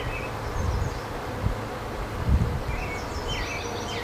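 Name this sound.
songbird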